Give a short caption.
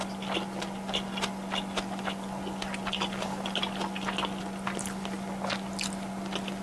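Close-miked eating sounds of udon noodles.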